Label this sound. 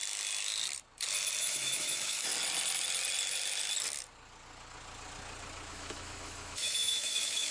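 impact driver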